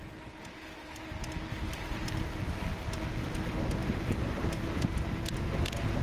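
Car driving along a paved road: steady tyre and engine noise with a low hum, rising in level about one and a half seconds in, with scattered light clicks.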